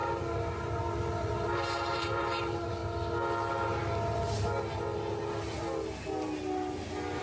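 Multi-chime air horn of an approaching Amtrak diesel locomotive, sounding a long chord with brief breaks, over the low rumble of the train; the horn's pitch drops slightly about two-thirds of the way through as the train passes.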